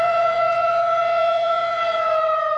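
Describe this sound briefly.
Federal Signal 2001-DC rotating siren sounding its steady alert tone, one held pitch that swells and fades as the horn turns.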